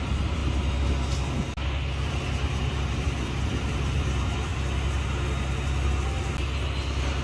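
A fishing boat's engine running steadily, a low drone under a broad, even hiss.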